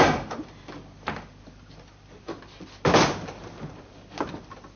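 A wooden door being opened and shut: a series of separate knocks and clunks, the loudest one about three seconds in as it closes.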